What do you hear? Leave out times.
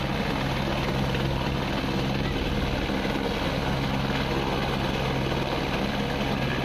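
Single-engine turbine helicopter of the AS350/H125 Ecureuil type running at ground idle, main rotor turning, giving a steady drone with a low hum.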